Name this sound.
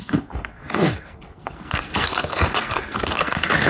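wrapping paper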